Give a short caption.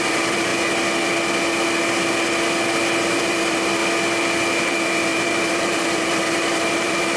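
A CNC-converted Central Machinery milling machine starts running.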